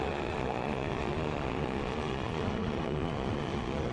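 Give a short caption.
Washington Metro Alstom 6000-series subway train pulling out of an underground station.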